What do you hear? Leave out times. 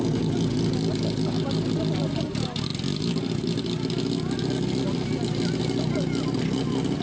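Portable fire pump's engine running loud and steady.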